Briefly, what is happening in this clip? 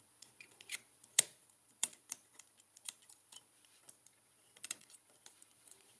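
A lock pick and tension tool working the levers inside a seven-lever brass Krishna padlock: a string of small, irregular metallic clicks and scrapes, with a few louder ticks among them.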